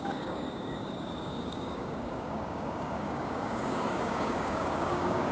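Road traffic at a busy junction, cars driving through, getting louder in the second half as a car passes close. In the first two seconds a high steady whine from the departing tram fades out.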